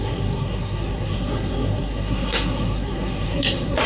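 Steady low hum of a quiet room, broken by a few short clicks: lip smacks and mouth sounds as a stout is tasted.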